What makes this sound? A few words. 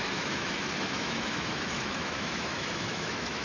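freight train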